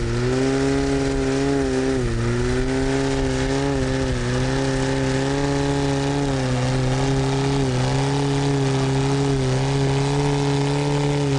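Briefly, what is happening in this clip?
Valach/Fiala 280 B4 petrol engine of a 50% scale Piper Clipped Wing Cub RC model, running at high power with its pitch rising.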